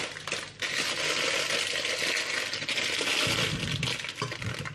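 Cherry tomatoes poured out of a plastic bag, tumbling and knocking into a baking dish in a dense stream of small taps, with a brief pause about half a second in.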